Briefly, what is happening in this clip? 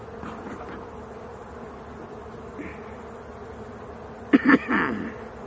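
Honeybees buzzing steadily around an opened wooden hive, with a few sharp knocks from the hive's wooden frames and boxes being handled.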